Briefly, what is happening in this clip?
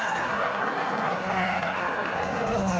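Holden Commodore sedan doing a burnout: the engine is held at high revs.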